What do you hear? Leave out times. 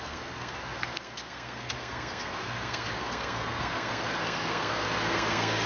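Traffic noise off a wet street.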